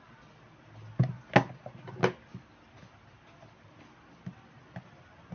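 Three sharp clicks from handling the hard plastic housing of a fan's rotary speed switch, followed by a few faint ticks.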